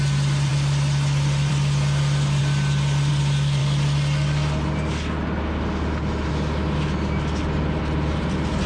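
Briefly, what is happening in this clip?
GM 4-71 two-stroke diesel engine driving a Frick sawmill's large circular saw. It runs steadily.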